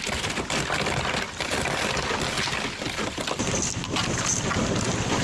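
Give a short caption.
SeaBird Victory HV sea kayak being paddled through thin, broken ice: paddle strokes in the water with a dense crackle and clink of ice shards against the hull.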